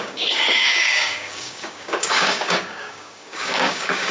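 A power cable being pulled through behind furniture: a scraping drag lasting about a second, then a few light knocks as it is handled.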